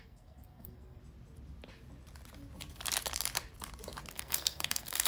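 A Topps baseball card pack's wrapper crinkles and tears as hands pull it open. It starts about two and a half seconds in as a dense, loud crackle.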